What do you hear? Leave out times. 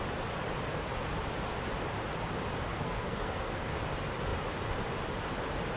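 Steady rushing water of a waterfall pouring into a rocky gorge, heard in several joined clips.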